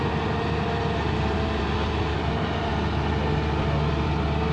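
Volvo EW130 wheeled excavator's diesel engine running steadily under load, with its hydraulics working as the bucket digs into and curls up a load of soil.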